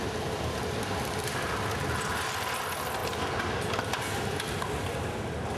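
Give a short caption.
Steady roar of glassblowing hot-shop furnaces and burners.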